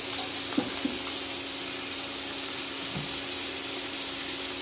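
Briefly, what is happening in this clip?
Pork belly slices sizzling steadily in a hot pan, over a steady low hum.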